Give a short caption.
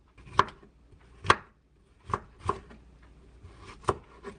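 Chef's knife slicing onion, napa cabbage and cucumber thinly on a wooden cutting board.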